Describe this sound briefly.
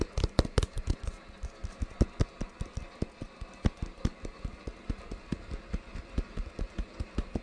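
Rapid fingertip and fingernail tapping on a flat, hard rectangular object, close to the microphone, in quick irregular flurries over a faint steady hiss of rain.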